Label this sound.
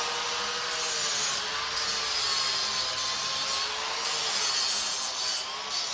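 angle grinder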